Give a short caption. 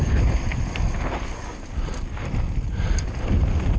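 Mountain bike riding fast down a rough downhill trail: wind rushing over the action camera's microphone, with the bike rattling and knocking over bumps now and then.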